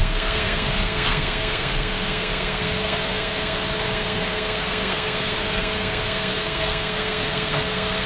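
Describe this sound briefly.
Steady room tone: an electrical hum of a few fixed pitches over a constant hiss.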